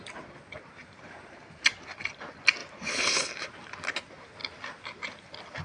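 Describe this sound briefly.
Close-miked eating sounds: wet mouth clicks and smacks while chewing.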